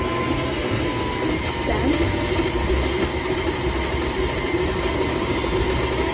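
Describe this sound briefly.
Electric mixer running steadily, beating cookie dough in a bowl.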